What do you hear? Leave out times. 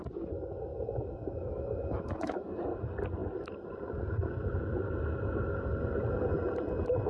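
Pool water heard through a submerged camera: muffled gurgling and sloshing with scattered small clicks.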